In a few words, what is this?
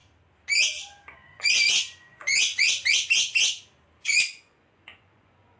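lovebird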